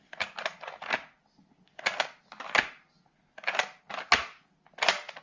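Red plastic Play-Doh kitchen press clicking and rattling in short quick runs of clicks, a run about every second, as its lid is pressed down and lifted.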